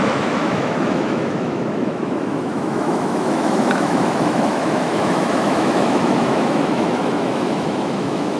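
Ocean surf breaking and washing up the beach: a steady rush of noise that swells and eases slightly.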